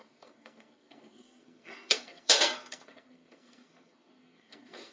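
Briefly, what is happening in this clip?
Hand wire strippers and stiff electrical cable being handled at a metal breaker panel: scattered sharp clicks and knocks.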